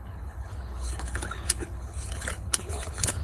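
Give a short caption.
Scattered metal clicks and clinks of hand tools as a Toyota cap-type oil filter wrench on an extension bar is worked onto the oil filter, with a low steady hum underneath.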